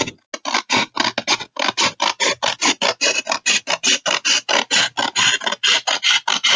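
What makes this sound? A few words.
scissors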